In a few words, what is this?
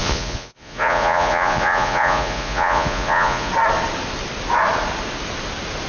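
animal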